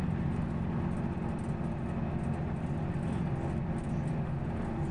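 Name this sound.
bus engine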